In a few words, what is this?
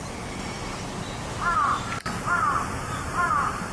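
crow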